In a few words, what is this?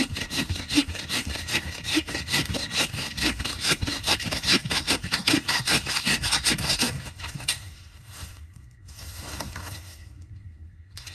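hand saw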